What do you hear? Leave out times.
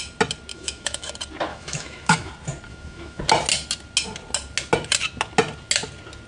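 Irregular clinks and knocks of a glass jar and a metal pan being handled as cooked mushroom pieces are packed by hand into the jar.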